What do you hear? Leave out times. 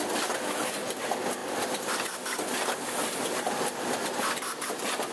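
Automatic relay assembly machine running: a faint, dense, continuous clicking and rattling from its moving parts.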